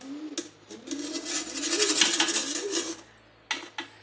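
Metal spatula scraping across the perforated aluminium tray of a momo steamer as steamed dumplings are lifted off it: a rasping scrape with a wavering squeal, strongest through the middle, then two light metal clicks near the end.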